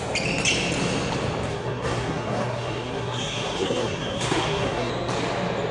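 Badminton rally: several sharp cracks of racket strings hitting the shuttlecock and brief high squeaks of court shoes on the gym floor, over a steady background of noise from other courts.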